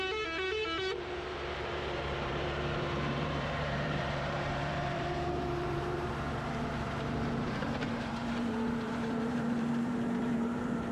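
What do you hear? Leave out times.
Başak 2075 tractor's diesel engine running steadily under load while driving an Elibol small square baler through straw, with a steady whine from the driveline.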